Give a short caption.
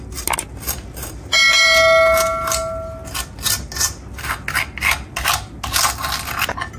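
Metal fork and spoon scraping and tapping in a glass baking dish, crackling through the crisp baked parmesan crust: a quick run of sharp clicks and crunchy scrapes.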